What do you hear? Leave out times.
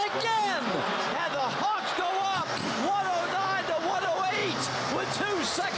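Many excited voices yelling and cheering in a basketball arena, in celebration of a game-winning three-pointer, with a few sharp slaps or thuds among them.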